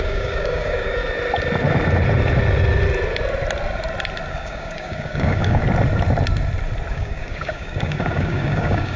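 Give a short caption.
Underwater sound as picked up by the camera.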